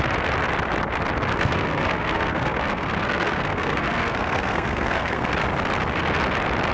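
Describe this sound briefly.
Steady rushing noise of wind buffeting the microphone on the beach, loud and unbroken, with no distinct firework bangs standing out.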